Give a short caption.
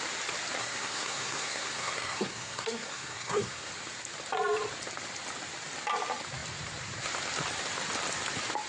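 Steady patter of rain, with a handful of short, sharp sounds over it.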